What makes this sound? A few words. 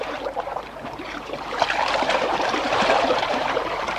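water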